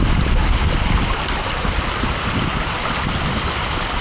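Backyard koi pond's waterfall splashing: a steady rush of falling water, with a low rumble underneath.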